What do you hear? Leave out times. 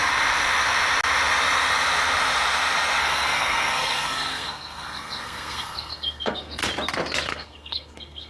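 Heat gun blowing steadily on a CRT's bonded safety glass, softening the clouded, bubbled bonding layer (the 'cataract').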